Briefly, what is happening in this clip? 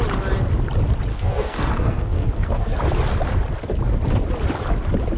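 Wind buffeting the microphone while a canoe is paddled across choppy lake water, with paddle strokes and water splashing and gurgling around the hull.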